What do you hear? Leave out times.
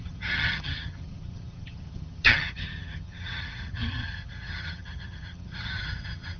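A man panting and gasping heavily, with scattered clicks and a steady low hum underneath.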